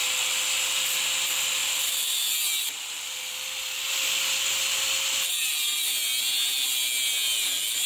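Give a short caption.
Angle grinder with a cutoff disc cutting into the metal rear fork of a bike frame: a loud, steady grinding hiss.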